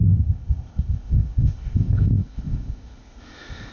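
Gusts of wind buffeting the camera microphone, an uneven low rumble that dies away to a lull near the end.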